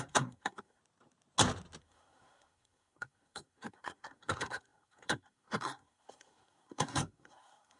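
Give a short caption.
Volvo 740 driver's door lock and electric central-locking clicking and thunking again and again as the lock is worked by hand. The sound is an irregular run of sharp clicks and knocks, with a few louder thunks among them.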